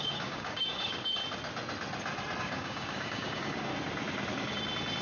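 Street traffic noise with vehicle engines running steadily. Three short high-pitched sounds come in the first second and a half, and a longer one near the end.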